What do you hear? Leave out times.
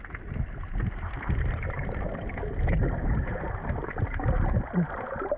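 Muffled underwater sound picked up by a camera in a waterproof housing: water gurgling and sloshing around it, with irregular dull knocks and surges as the diver moves and handles the net.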